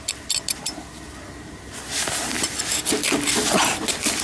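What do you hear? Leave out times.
Loose soil crumbling and pattering as gloved hands scrape and scoop dirt into a hole, a dense run of small gritty crackles and ticks.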